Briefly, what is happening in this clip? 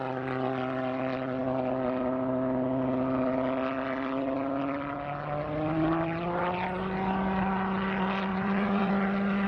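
Pulse-jet engine of an RC delta-wing jet model flying past at full power, a loud, steady buzzing drone.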